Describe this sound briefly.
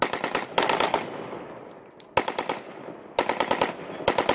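Automatic weapons fire at close range.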